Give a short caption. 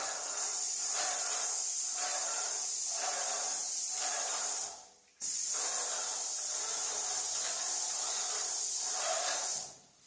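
Graco airless paint sprayer spraying wall paint.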